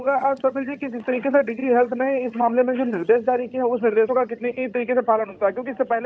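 Speech only: a man talking continuously over a phone line, the voice sounding narrow.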